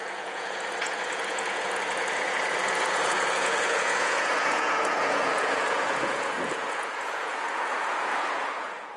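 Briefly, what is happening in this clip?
Road vehicles driving past, vintage buses among them, with engine and tyre noise. It comes in two swells.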